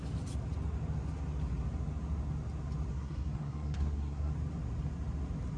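Steady low rumble and hum of rooftop air-conditioning equipment running, with a couple of faint light clicks as the compressor's terminal cover is handled.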